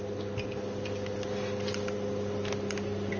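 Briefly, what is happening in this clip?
Metal kitchen tongs clicking and clinking against the pot, about half a dozen sharp irregular ticks, as braised lamb shanks are lifted out of the sauce. Under them runs a steady electrical hum.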